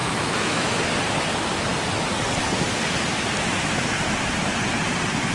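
Steady, loud rush of water from a waterfall's runoff stream pouring over rocks.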